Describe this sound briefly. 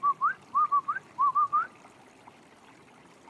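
A person whistling three short loud phrases, each ending in a quick upward glide, as a call, over the steady sound of a running stream.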